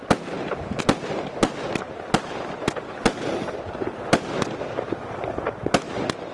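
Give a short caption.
Casino 1.3G firework barrage cake firing.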